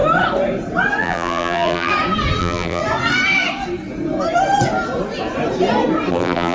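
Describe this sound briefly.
Several women's voices shouting and calling over one another across the pitch during play, none of it clear enough to make out as words.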